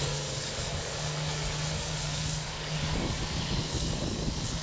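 Pulling tractor's diesel engine running hard at full throttle under load as it drags the weight sled, a loud steady drone. The level dips briefly near the start, then holds steady.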